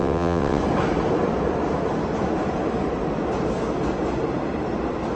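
A train of vintage New York City subway cars running past an underground station platform: a steady, loud rumble and rush of steel wheels on rail, with no sharp clacks or squeals standing out.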